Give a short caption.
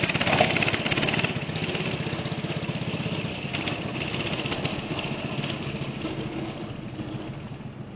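Small minibike engine running as the rider pulls away, growing quieter as it moves off.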